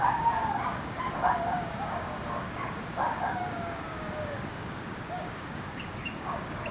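A domestic animal crying several times over a steady background hiss, each cry drawn out and falling in pitch; the longest comes about three seconds in.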